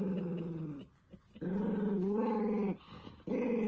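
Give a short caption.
Toy poodle growling in a long series of drawn-out growls, about seven of them with short breaks between, getting louder as it goes on: an angry protest while socks are being pulled onto its paws.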